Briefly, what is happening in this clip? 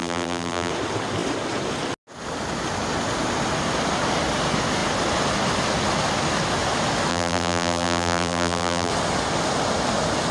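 Mountain creek rushing over rocks.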